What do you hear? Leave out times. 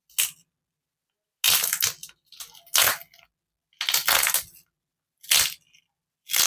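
A cracked tempered-glass screen protector being pried up and peeled off a phone screen.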